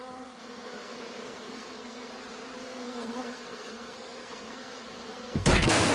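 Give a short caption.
Swarm of bees buzzing steadily, slowly growing louder.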